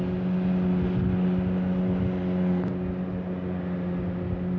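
Steady, even-pitched motor hum with a single sharp click about three seconds in.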